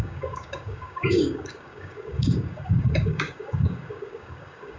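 Hands handling a plastic battery electric toothbrush, with a few sharp plastic clicks among duller knocks as its parts are twisted and fitted together.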